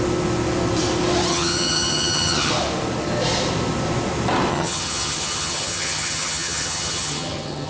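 Komo VR510 Fusion 5-axis CNC router running over a steady hum. Its motor whine rises in pitch, holds and falls back, then a hiss of air comes for about two and a half seconds.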